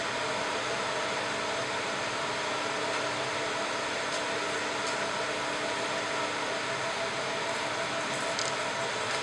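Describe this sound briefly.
Steady hum of a fiber laser marking machine's cooling fan, with a few faint ticks now and then.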